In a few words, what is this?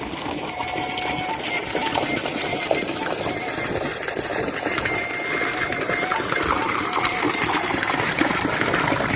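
pouring water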